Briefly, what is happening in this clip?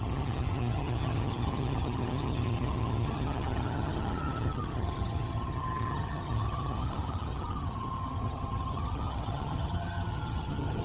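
Caterpillar 950H wheel loader's diesel engine running under load and revving as it works sand: a deep, continuous rumble with a whine above it that rises and falls in pitch with the revs.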